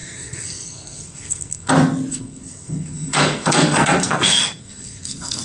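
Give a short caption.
Ratchet strap being tightened.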